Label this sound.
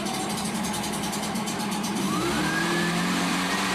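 leaf blower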